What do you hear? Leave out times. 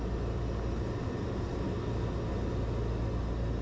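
Cessna 208 Grand Caravan's Pratt & Whitney PT6A turboprop engine and propeller droning steadily while taxiing, heard from inside the cabin.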